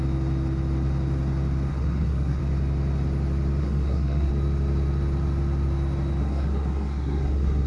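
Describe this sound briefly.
City bus heard from inside the passenger cabin, engine and drivetrain running steadily while cruising at road speed.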